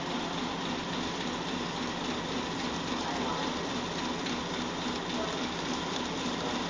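Steady mechanical drone with a low hum, unchanging, with no distinct events standing out.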